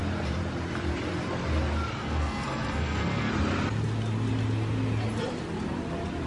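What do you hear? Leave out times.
Loud, dense hubbub of a busy covered market.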